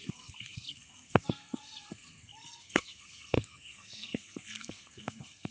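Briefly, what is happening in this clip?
Scattered slaps and splashes of muddy water as someone gropes by hand in a shallow pond, with birds chirping.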